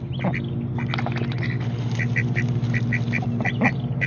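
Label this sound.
duck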